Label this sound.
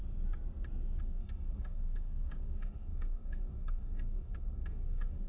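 turn signal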